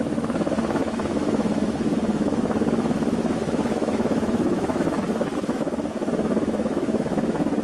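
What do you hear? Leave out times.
Black Hawk helicopter hovering overhead while it holds a chairlift tower crossarm on slings, its steady rotor and turbine noise.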